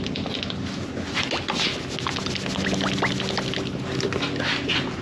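Small can of G2 brake caliper paint being shaken by hand, giving a fast, uneven run of small clicks and taps as the paint and can rattle.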